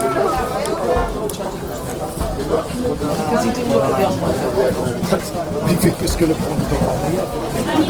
seems I had to make the quite common experience of getting lost in the Medina of Marrakech. then the sun went down and the battery of my phone too, no gps and maps to navigate. it took a while, with mixed feelings.
Marrakesh, Morocco, 26 February